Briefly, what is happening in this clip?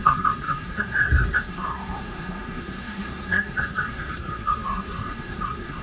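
A person whistling a wandering tune softly in short notes that rise and fall, over a steady low hum.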